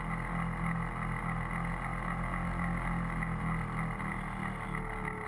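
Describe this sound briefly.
Cessna 182 piston engine and propeller droning steadily, with air rushing past the camera.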